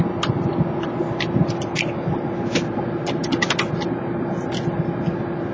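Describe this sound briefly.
Scattered light clicks and taps of hands working on an opened laptop motherboard, setting a processor into its socket.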